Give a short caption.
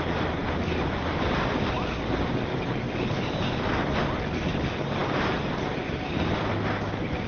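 Steady rush of airflow buffeting the microphone of a camera riding on a gliding Parrot Disco fixed-wing drone, its motor switched off.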